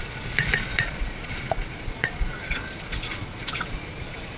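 Sharp clicks and clinks from fishing gear being handled on the ice, four loud ones in the first two and a half seconds, then a few fainter ticks.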